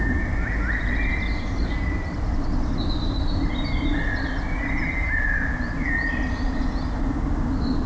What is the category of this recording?
Soundscapes > Nature